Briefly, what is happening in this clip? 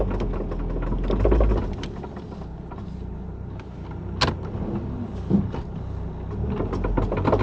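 Hyundai sedan driving with worn outer CV joints on both front axles, making a repetitive pop, pop, pop clicking as the joints rotate. The sound is heard from outside the car.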